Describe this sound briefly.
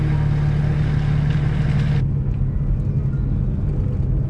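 4WD engines running with a steady low drone and a loud hiss over it.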